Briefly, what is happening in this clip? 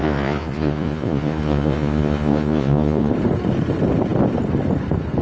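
On-board sound of a motor vehicle running along a road: a steady low rumble of engine and road noise.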